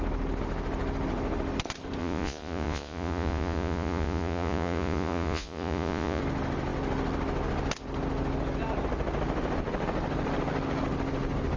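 Helicopter rotor and engine drone steadily from an open-door cabin, with six sharp AR-style rifle shots fired from the aircraft: three close together about two seconds in, then single shots spaced a few seconds apart.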